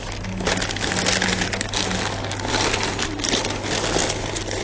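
Brown paper takeaway bag crinkling and rustling as it is handled and packed into an insulated fabric delivery bag, in irregular crackles over a low steady hum.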